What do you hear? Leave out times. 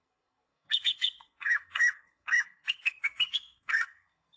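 Orange-spotted bulbul (cucak wilis) singing.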